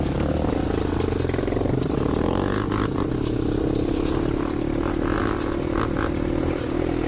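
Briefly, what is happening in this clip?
Honda 400EX quad's single-cylinder four-stroke engine running under changing throttle, its pitch rising and falling. Knocks and clatter come from the machine bouncing over rocks.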